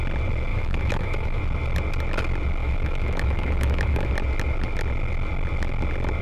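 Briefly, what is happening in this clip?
Rotax 912 ULS flat-four engine and propeller of an Aeroprakt A22LS Foxbat ultralight droning steadily in flight, heard from inside the cockpit.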